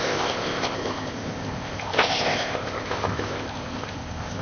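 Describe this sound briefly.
Water sloshing and washing around a southern right whale surfacing right beside a boat, with wind on the microphone.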